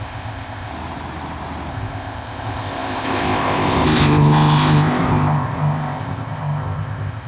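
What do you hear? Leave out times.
2014 Ford Fiesta ST with its 1.6-litre turbocharged four-cylinder driving past.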